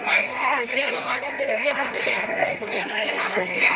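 Many young children's voices chattering and calling at once, overlapping without a break.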